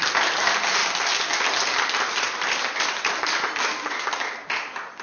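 Audience of children applauding: dense, rapid clapping that dies away near the end.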